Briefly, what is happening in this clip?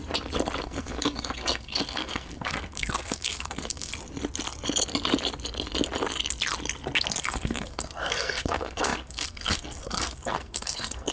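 Close-miked chewing and biting of budae-jjigae (Korean army stew with sausage, ham, beans, noodles and green peppers), with crunchy bites and irregular clicking mouth sounds picked up by a condenser microphone.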